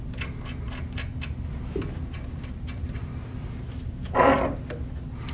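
Light, scattered metal clicks and ticks of bolts and parts being handled and threaded by hand into a torque limiter assembly on a steel chain sprocket. A brief vocal sound comes about four seconds in.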